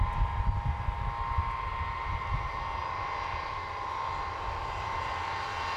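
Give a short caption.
Jet engines of an Il-76LL testbed, one of them a PD-14 turbofan, running as the four-engined transport rolls along the runway. A steady high whine sits over a deep rumble.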